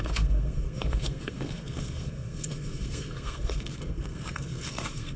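Old paper magazines being handled and leafed through: rustling and crinkling of brittle, worn pages, with scattered small taps and a sharp tap about four and a half seconds in.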